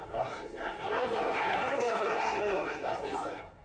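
A crowd of protesters scuffling with riot police: many voices talking at once. It stops a little before the end.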